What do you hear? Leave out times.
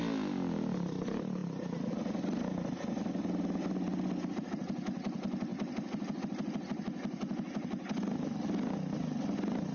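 Suzuki Thunder's single-cylinder four-stroke engine blipped in short revs through its rebuilt muffler.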